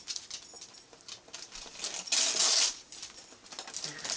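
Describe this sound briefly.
Wrapping paper being torn off a boxed gift and crinkled by hand, in a run of short rips with rustling between.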